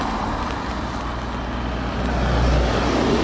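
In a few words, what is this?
road traffic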